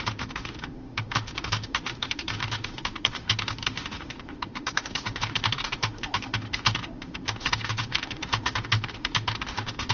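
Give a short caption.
Continuous fast typing on a computer keyboard: a dense run of key clicks, broken by a few brief pauses.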